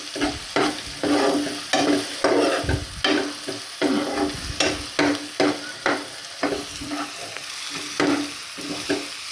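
Chopped onions sizzling in hot oil in a nonstick frying pan while a steel spoon stirs and scrapes them against the pan, about two strokes a second. The stirring stops for a moment near the end, then starts again.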